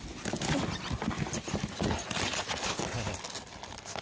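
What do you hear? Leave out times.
A husky tearing open a cardboard shipping box with its teeth and paws: irregular knocks and scrapes on the carton with cardboard ripping.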